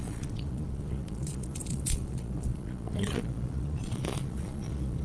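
Caramel-coated popcorn being crunched and chewed, with several short, irregular crisp crunches over a low room hum.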